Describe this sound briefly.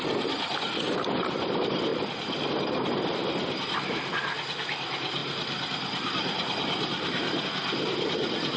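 A WDM-3D diesel locomotive, with a 16-cylinder ALCO engine, runs under power hauling an 11-coach passenger train with a steady rumble.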